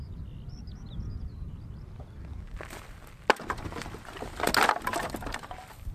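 Wind rumbling on the microphone, then wooden planks and sticks of firewood clattering and knocking as an armful is dropped onto a pile of firewood, loudest about four and a half seconds in.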